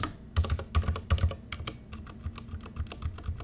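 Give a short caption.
Durgod Taurus K320 Nebula tenkeyless mechanical keyboard, with Cherry MX Silent Red switches, lubed stabilizers and stock double-shot PBT keycaps, being typed on in a sound test.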